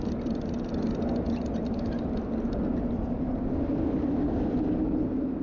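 Steady drone of road traffic crossing the bridge overhead: a low, even hum with a steady tone in it.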